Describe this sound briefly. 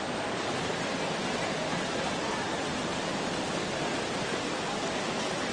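Steady rushing water noise of a freestyle swimming race in an indoor pool: several swimmers splashing and kicking along the lanes.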